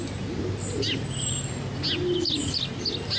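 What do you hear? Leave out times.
A dove cooing in repeated phrases of low notes.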